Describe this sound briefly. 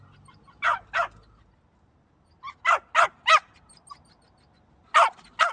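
A puppy yapping at its own reflection in a mirror: short, high-pitched barks in quick clusters of two to five.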